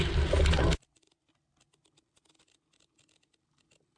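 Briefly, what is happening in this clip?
Wind buffeting the bike-mounted camera's microphone, with the rattling and clicking of a bicycle riding over a rough dirt path.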